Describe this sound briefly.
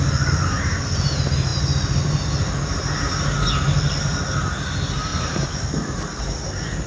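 Outdoor rural ambience: a steady high drone of insects such as crickets, with faint bird calls now and then and a low rumble underneath.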